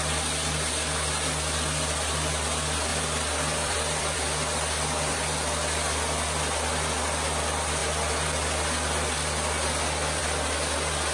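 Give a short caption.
Pressure washer running steadily, a motor hum under the hiss of the water jet spraying a silkscreen to wash out its emulsion stencil.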